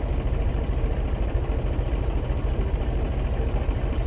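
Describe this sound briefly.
Diesel tractor engine running at a steady speed, driving a water pump; a constant, unchanging drone.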